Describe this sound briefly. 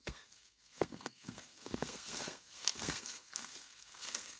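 Rustling of leaves and stalks with crackles and twig snaps as cassava plants are handled and pulled from the soil by hand.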